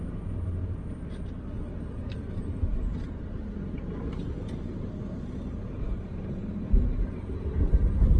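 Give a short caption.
Truck engine running with a steady low rumble.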